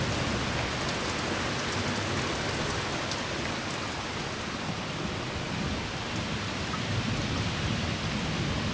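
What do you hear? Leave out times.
Heavy rain from a severe thunderstorm falling steadily.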